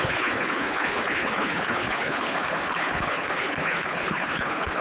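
Audience applauding: dense clapping that thins out about halfway through into a scatter of separate, sharp claps as it dies down.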